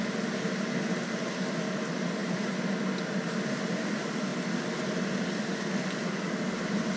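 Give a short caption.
A spatula scraping and knocking against a wok as scrambled eggs and scallops are stirred and scooped out.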